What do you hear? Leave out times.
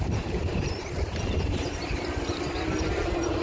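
Wind buffeting the microphone and tyre noise from a bicycle riding on a paved path.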